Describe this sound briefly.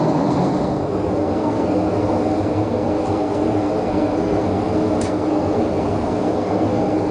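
Two-burner propane forge running steadily.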